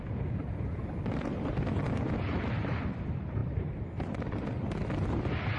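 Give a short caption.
Aerial fireworks shells bursting in quick succession: a continuous rumble of booms with many sharp bangs.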